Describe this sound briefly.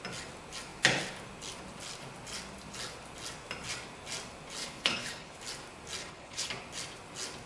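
Hand ratchet clicking in irregular runs as a brake caliper mounting bracket bolt is tightened, with metal tool clinks.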